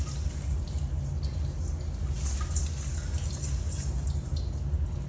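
Steady low hum under scattered light ticks and rustles from a cat moving in the branches of an artificial Christmas tree, with one sharper rustle near the end.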